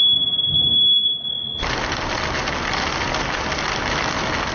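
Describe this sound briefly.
Thunder rumbling away after a close lightning strike.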